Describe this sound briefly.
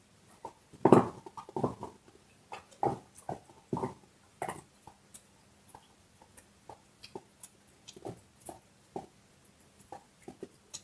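Dog gnawing on a bone: irregular cracks and clicks of teeth on bone.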